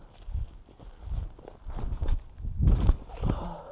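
Footsteps walking over forest-floor leaf litter and sticks: an irregular run of steps with heavier thuds, the loudest about three seconds in.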